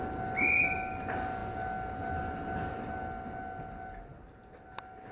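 Electric commuter train at a station, running with a steady two-tone electrical hum that fades toward the end. A short, shrill whistle sounds about half a second in, and a single sharp click comes near the end.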